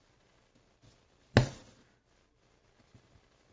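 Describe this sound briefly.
Embroidery needle punching through taut hooped fabric.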